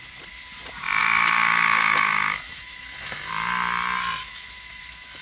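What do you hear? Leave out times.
Buffalo calling.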